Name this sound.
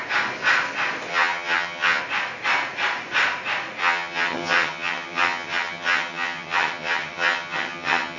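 model train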